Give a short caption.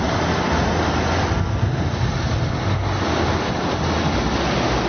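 Fast, shallow river rapids rushing over and around boulders: a steady, loud rush of white water.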